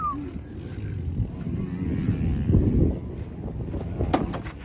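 Ford pickup truck idling with a low, uneven exhaust rumble from its aftermarket exhaust tip. Near the end, a few sharp clicks as the tailgate latch is released.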